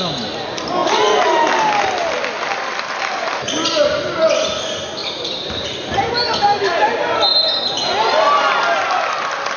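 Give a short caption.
Live gym sound of a basketball game: a ball dribbled on a hardwood floor amid spectators' voices and short squeaky glides from the court.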